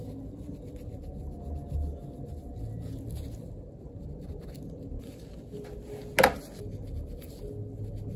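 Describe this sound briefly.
Soaked gel polish being scraped off a fingernail with a metal nail tool: a soft, steady rubbing and scraping.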